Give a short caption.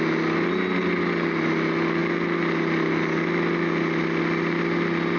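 Onboard sound of a TBS Discovery quadcopter's DJI motors and propellers, a loud steady hum. Its pitch dips and comes back up a few times as the throttle changes.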